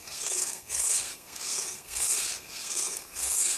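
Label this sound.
hand saw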